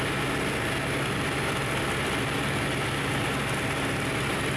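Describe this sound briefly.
Steady drone of a small aircraft's engine and propeller heard inside the cabin in flight: a constant low hum under loud, even rushing noise.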